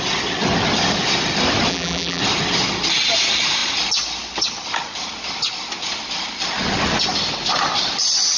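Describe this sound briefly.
Kitchen towel paper rewinding and glue-lamination machine line running.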